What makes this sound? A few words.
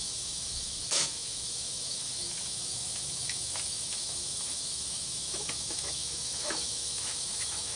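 BB pistol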